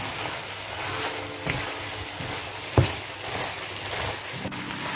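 Okra cooking in a coconut-milk gravy, sizzling steadily in a frying pan, with a single sharp knock about three seconds in.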